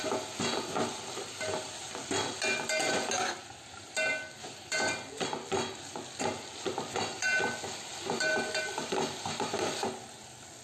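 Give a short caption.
Metal spoon stirring mint leaves frying in oil in a metal pot: repeated scrapes and ringing clinks of the spoon against the pot, over a light sizzle.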